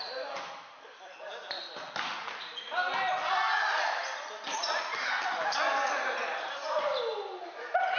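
Indoor volleyball rally in a gym hall: the ball is struck with sharp slaps and sneakers squeak on the hardwood floor. Players shout and call out, loudest in the second half.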